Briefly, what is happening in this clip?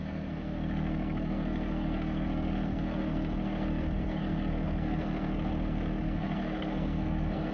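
John Deere compact tractor engine idling steadily, a constant low hum with no change in speed.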